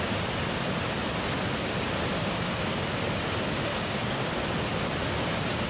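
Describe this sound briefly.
Kosterville Falls on the Moose River, a wide river waterfall in heavy flow, with water pouring over a rock ledge into the pool below. It makes a steady, dense rush that stays at the same level throughout.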